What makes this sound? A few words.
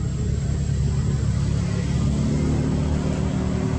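engine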